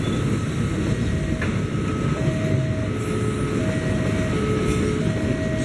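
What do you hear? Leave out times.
A loaded Pertamina fuel tank train rolling past a level crossing behind a GE diesel-electric locomotive.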